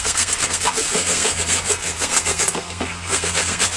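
Fast, rhythmic scraping, several even strokes a second, over a steady low hum.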